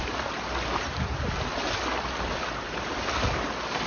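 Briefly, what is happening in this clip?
Water splashing and sloshing in repeated surges as a person wades through a shallow river in rubber boots, with wind rumbling on the microphone.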